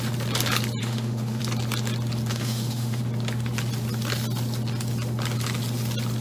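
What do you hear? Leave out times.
Clear plastic bag of borax powder crinkling in irregular spells as it is squeezed and tipped, over a steady low hum.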